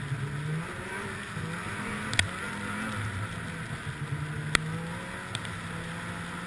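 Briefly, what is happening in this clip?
600-class snowmobile engine running at trail speed, its pitch rising and falling as the throttle is eased and opened again. A few sharp knocks come through.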